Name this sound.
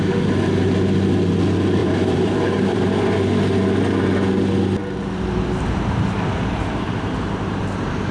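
engine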